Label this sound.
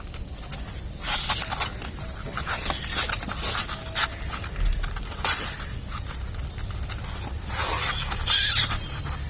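kittens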